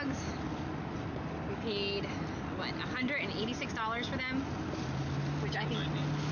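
Steady road and engine noise inside a moving van's cabin, under a woman talking. A steady low hum joins about five seconds in.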